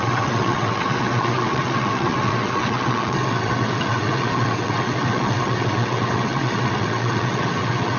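Sweet-cured pork (tocino) boiling vigorously in water in a stainless skillet, a steady bubbling hiss, over a constant low hum.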